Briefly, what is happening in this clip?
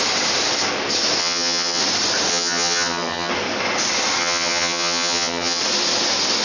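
Gravity-feed HVLP spray gun running on compressed air, hissing as it lays etching primer onto sheet-metal running boards.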